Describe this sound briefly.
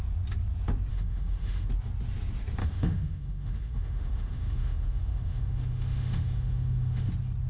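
A car's plastic dashboard being lifted and worked out of the interior: scattered knocks, clicks and scrapes of hard plastic against the car. Under them runs a steady low hum.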